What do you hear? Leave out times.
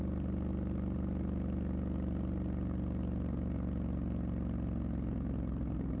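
Triumph Scrambler 1200 XC's parallel-twin engine running under way in city traffic.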